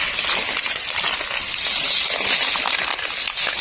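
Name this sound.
leaf litter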